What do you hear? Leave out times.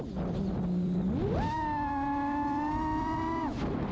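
Brushless motors and propellers of an iFlight Nazgul 5 HD FPV quadcopter whining, the pitch following the throttle.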